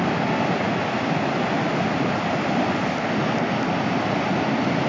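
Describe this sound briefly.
Steady roar of heavy ocean surf, big waves breaking and whitewater churning, with no change in level.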